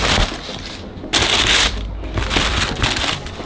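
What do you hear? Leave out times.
Tissue paper rustling and crinkling as sneakers are handled in their shoe boxes, in several bursts.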